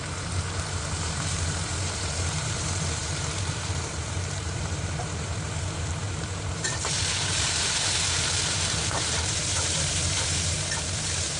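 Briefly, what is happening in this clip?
Sliced onions and ginger-garlic paste sizzling in hot oil in an iron wok, stirred with a flat spatula that scrapes the pan now and then.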